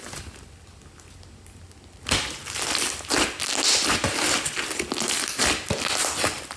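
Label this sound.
slime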